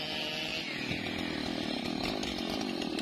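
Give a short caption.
Large two-stroke chainsaw cutting through the thick trunk of a felled trembesi tree at full throttle.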